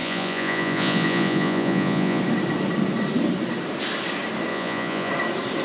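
A steam beam engine running in its engine house: a steady mechanical rumble under a thin high whine, with a hiss about every three seconds.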